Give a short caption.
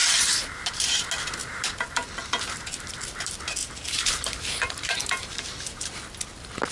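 Spatula repeatedly pressing and scraping sticky rice krispie treat mixture flat in a cast-iron skillet, a run of irregular crisp rustling strokes.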